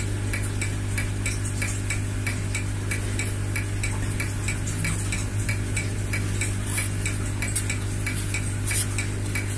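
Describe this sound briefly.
A 1970s Citizen wristwatch ticking fast and evenly while running. Its metal presentation box is handled.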